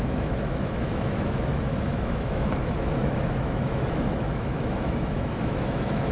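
Steady rushing airflow noise in the cockpit of an SZD-30 Pirat glider in flight, with a low rumble and no engine.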